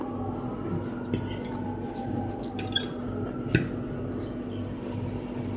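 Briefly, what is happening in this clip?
Metal fork clinking and scraping on a plate of rice and vegetables: about six sharp clinks at irregular intervals over a steady low hum.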